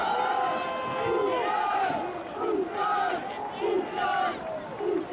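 Men shouting and yelling in celebration of a goal just scored: a long held shout, then a run of short repeated shouts over background crowd noise.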